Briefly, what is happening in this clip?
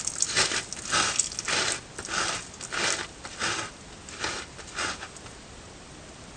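Mountain lion scraping the dirt with its hind feet.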